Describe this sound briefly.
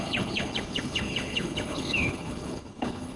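A bird calling.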